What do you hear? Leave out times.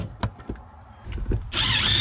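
DeWalt cordless drill driving screws through a Z channel into standing seam metal roofing.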